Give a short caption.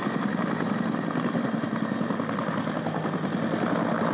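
Firefighting helicopter carrying a full water bucket, flying low nearby, its rotor blades beating rapidly and steadily.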